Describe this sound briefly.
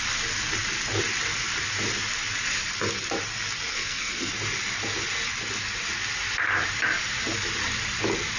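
Diced chicken and prawns sizzling steadily in oil in a flat pan as shredded cabbage is stirred in. A wooden spatula taps and scrapes against the pan.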